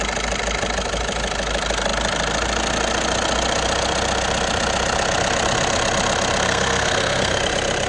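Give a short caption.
VW Passat B7's 1.6 TDI (CAYC) four-cylinder common-rail diesel engine idling steadily, heard from above the open engine bay.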